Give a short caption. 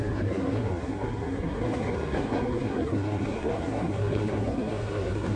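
Tokyu 8500 series electric train accelerating, heard from the driver's cab: its traction motors whine, rising steadily in pitch as speed builds. Under the whine the wheels rumble.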